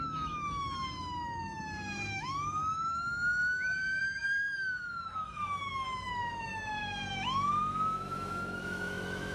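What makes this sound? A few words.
siren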